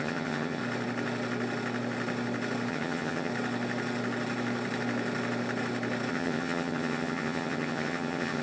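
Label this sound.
electric motor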